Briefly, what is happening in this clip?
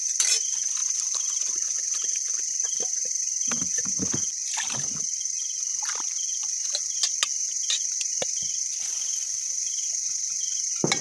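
Steady high-pitched chorus of crickets and other night insects.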